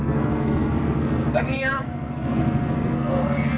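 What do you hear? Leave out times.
City bus engine running, heard from inside the passenger cabin.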